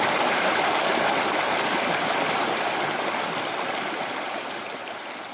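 Mountain stream cascading over rocks: a steady rush of white water that fades out gradually over the last few seconds.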